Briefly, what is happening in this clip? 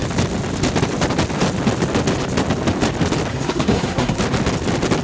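Corvair air-cooled flat-six engine and propeller of a Pietenpol open-cockpit monoplane running steadily in flight, mixed with heavy wind buffeting on the microphone. It makes a loud, rapid, unbroken crackle.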